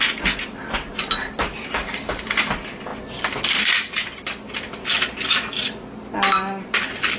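Ice cubes dropped by hand one after another into a blender jar, each landing with a hard clink and knock against the jar and the ice already in it, with rattling between drops as more cubes are handled.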